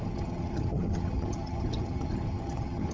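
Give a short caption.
Toy Miele washing machine's small drum motor running faintly with a steady hum and light, irregular ticking as the drum tumbles foamy water.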